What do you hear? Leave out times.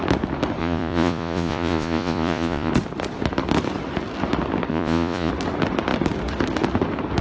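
Fireworks exploding all across a city at once: a continuous, dense barrage of overlapping bangs, pops and crackles that never pauses.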